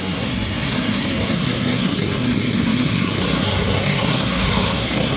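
A motor vehicle engine running steadily with a low, even hum, growing a little louder about half a second in.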